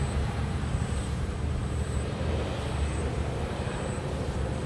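Steady low outdoor rumble with a faint, high, thin tone pulsing on and off over and over above it.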